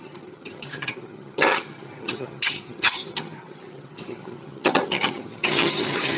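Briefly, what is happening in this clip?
A dozen or so irregular sharp clicks and knocks, some in quick clusters.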